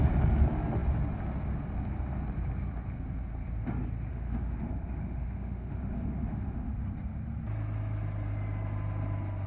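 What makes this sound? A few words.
tractor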